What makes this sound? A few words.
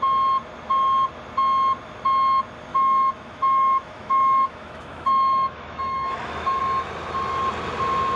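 warning alarm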